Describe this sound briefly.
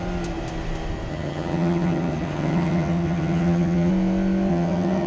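Race car engine heard from inside the cockpit, running hard on track.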